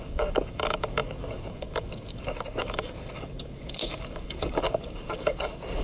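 Irregular crackling, scraping and rustling of a person clambering through dry brush and over a fallen tree at a creek bank, with one sharp click about three and a half seconds in.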